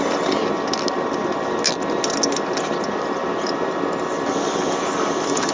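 A few light metallic clicks and clinks of small hardware being handled and fitted at the hub of a drift trike's rear wheel, the sharpest about one and a half seconds in.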